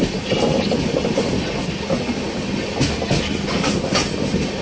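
Passenger train coaches rolling along the rails, heard from an open coach doorway: a constant rumble with a clickety-clack of wheels over rail joints and a steady low hum. Several sharp clicks come about three to four seconds in.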